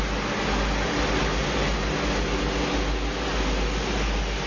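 Steady low rumble of a Sabah State Railway train's diesel engine idling at close range, with a faint hum over it.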